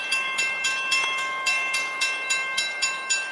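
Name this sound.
crossing bell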